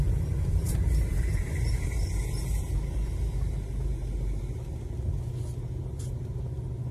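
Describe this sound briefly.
Car cabin rumble from driving slowly in traffic.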